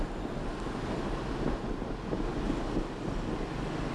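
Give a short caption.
Wind buffeting a camera microphone on a moving motorbike, over the motorbike's engine running steadily and the surrounding street traffic.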